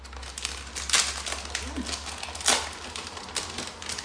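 Shiny red gift wrap crinkling and tearing as a present is unwrapped by hand: irregular rustles, with two louder rips about a second in and just past the middle.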